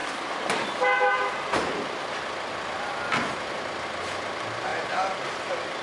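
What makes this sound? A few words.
car engine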